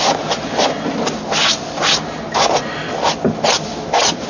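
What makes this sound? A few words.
shoe brush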